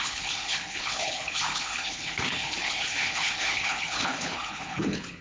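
Kitchen faucet running into a stainless steel sink as hands are rinsed under it, a steady hiss with a single knock about halfway through. The water sound cuts off just before the end.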